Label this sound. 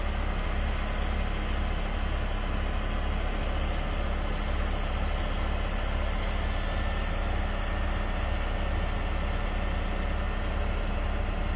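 engine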